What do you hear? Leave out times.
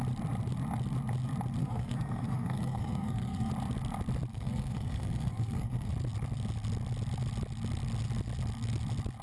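Wind rushing over the microphone of a bicycle-mounted action camera riding in a racing bunch: a loud, steady low rumble, with road and tyre noise underneath.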